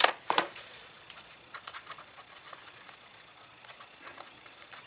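A hand tool clinking on the 8 mm bolts of a 150cc go-kart engine's side cover as they are loosened. Two sharp metal clicks come about a quarter and half a second in, followed by scattered light clicks.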